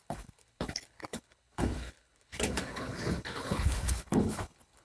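Slip-on Vans shoes being handled and put away: a few light knocks, then a few seconds of rustling and bumping with a couple of louder knocks.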